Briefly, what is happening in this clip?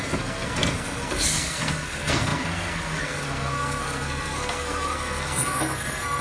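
Garbage truck at work: its diesel engine running throughout.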